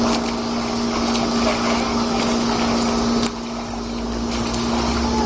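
A steady machine hum at one constant pitch, with the light splashing of a swimmer's freestyle strokes and kicks over it and a few sharp splashes.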